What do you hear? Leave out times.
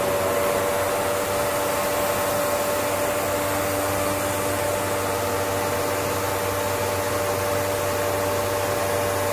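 A 2007 Hoover WindTunnel Twin Chamber bagless upright vacuum (U5760-920) runs steadily on its Maytag-built motor: a constant, even-pitched motor whine over rushing air.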